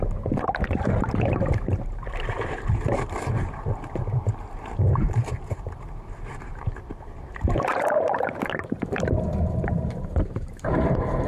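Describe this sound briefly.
Seawater sloshing, gurgling and splashing around a spearfisher during a dive, uneven in loudness with sharp splashes among the gurgles.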